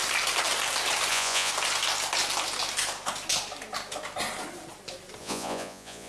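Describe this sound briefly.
Audience clapping.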